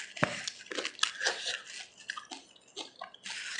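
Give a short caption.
Close-miked eating of pani puri: crisp puri shells crunching and being chewed, with wet slurping and dripping of the spiced water in bursts.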